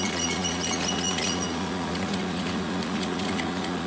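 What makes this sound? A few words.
sewing machine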